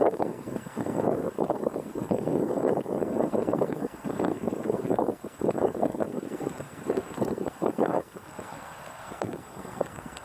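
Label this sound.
wind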